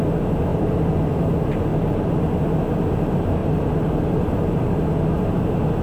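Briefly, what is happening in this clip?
Daher TBM 960's Pratt & Whitney PT6A turboprop engine and propeller heard inside the cockpit in flight on approach: a steady cabin drone with a constant low hum.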